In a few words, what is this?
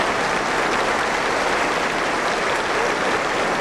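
audience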